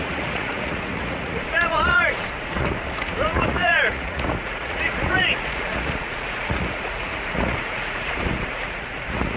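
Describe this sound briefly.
Water rushing and slapping against a canoe's hull as it is paddled through choppy river water.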